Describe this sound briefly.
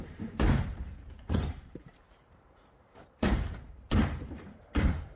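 Six heavy bangs in two sets of three: a firefighter's hook striking the sheet-metal top panel of a sectional garage door to knock in a triangle cut in it. Each bang dies away quickly.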